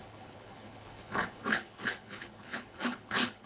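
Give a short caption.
Table knife scraping mayonnaise across dry toast, a rasping sound.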